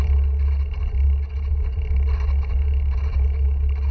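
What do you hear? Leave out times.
Heavy wind rumble on a GoPro Hero 4's microphone as a mountain bike rolls along.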